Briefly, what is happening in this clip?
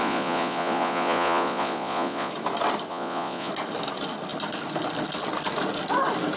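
Hard plastic tricycle wheels rolling on asphalt, a steady dense rattle with many small clicks.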